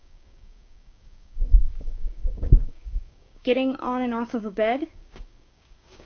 Blankets on off bed
windy thump of blankets hitting a bed